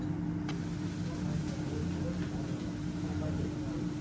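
Restaurant ambience: a steady low mechanical hum under indistinct background chatter, with one sharp click under a second in.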